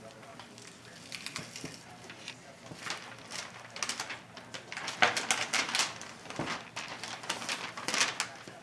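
Butcher paper crinkling and rustling in irregular bursts as a raw deer hind quarter is handled and turned on it during deboning, loudest about halfway through and again shortly before the end.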